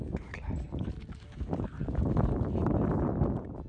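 A dog moving about close to the microphone on grass, with scuffing and handling noise that gets louder about halfway through.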